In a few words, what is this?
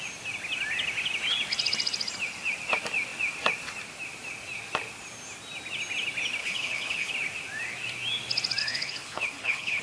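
wild turkey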